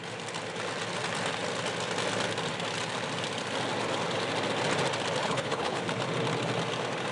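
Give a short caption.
Two injected-nitromethane Top Alcohol Dragster engines running loud through staging.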